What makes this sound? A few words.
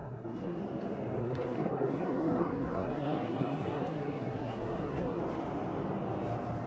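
room ambience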